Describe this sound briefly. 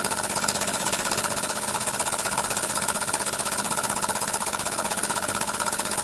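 Weeden 500 vertical model steam engine running under steam, giving a rapid, even beat over a steady hum.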